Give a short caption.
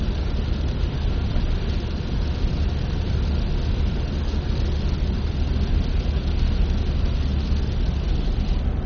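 Car road noise heard from inside the cabin while driving on a wet road.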